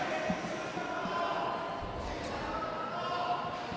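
Sports-hall ambience between bouts: a low murmur of distant voices echoing in a large hall, with a couple of faint thuds.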